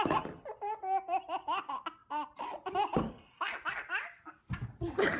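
A toddler laughing hard, in a run of short pitched ha-ha bursts, with a louder burst near the end.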